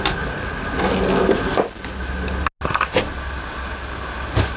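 A handful of sharp clicks and knocks over a steady background hum with a faint high tone, broken by a split-second dropout about halfway through.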